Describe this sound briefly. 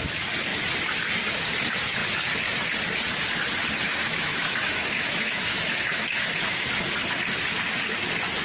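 Steady rain falling on a street, an even hiss.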